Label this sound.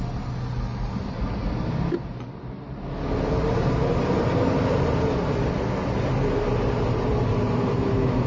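vehicle engine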